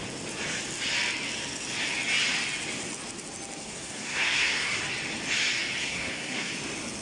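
Factory-hall machinery noise: a steady low rumble broken by several hissing bursts, each about half a second to a second long.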